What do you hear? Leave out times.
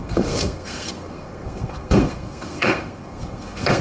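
Kitchen knife cutting through a peeled daikon radish onto a wooden cutting board.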